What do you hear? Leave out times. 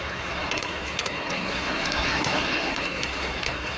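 Driftwood and dry brush burning in an open beach fire, crackling with irregular sharp pops over a steady hiss.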